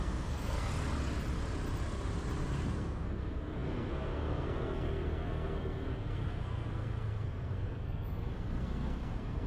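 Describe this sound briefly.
Street traffic heard from a moving motorbike: a steady, deep rumble of engines and road noise.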